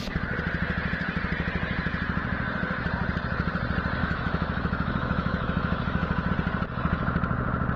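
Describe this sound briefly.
Stationary single-cylinder diesel engine running steadily and driving a circular saw that whines as it rips a coconut-palm trunk lengthwise. The saw's whine sinks slowly in pitch as the blade is loaded through the cut.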